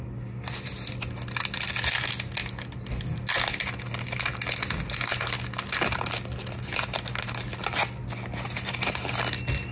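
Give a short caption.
Foil wrapper of a Topps Big League baseball card pack being torn open and crinkled in the hands.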